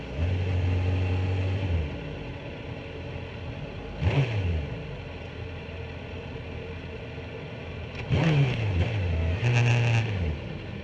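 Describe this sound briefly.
Sport motorcycle engine running at low revs as the bike slows from about 30 mph to walking pace, with about six short throttle blips that rise and fall in pitch.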